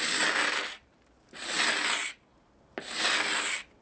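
Bahco carbide hand scraper dragged across a fibreglass boat hull, scraping off old antifouling paint over Coppercoat. Three scraping strokes about a second and a half apart, each starting with a sharp click as the blade bites and carrying a thin high whine.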